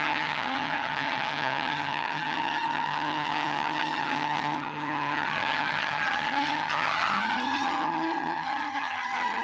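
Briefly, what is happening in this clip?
Drift car sliding with its engine held at high revs, the pitch dipping and climbing back a few times, over continuous tyre screech.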